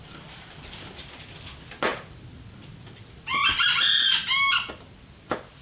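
A rooster crows once in the background, starting about three seconds in and lasting just over a second. Before it, a knife strikes a wooden cutting board with one sharp knock while garlic is being minced, and a lighter knock follows near the end.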